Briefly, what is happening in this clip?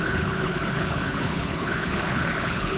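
MINGDA MD-16 3D printer running a print.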